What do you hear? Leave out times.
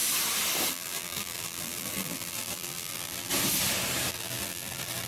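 Compressed-air siphon-feed spray gun hissing steadily as it sprays a coat of primer onto a truck's rocker panel.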